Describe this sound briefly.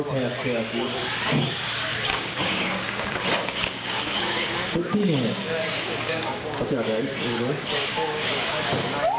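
Electric motor and gearing of an R/C monster truck whining as it revs up and down while it drives and jumps on a concrete floor.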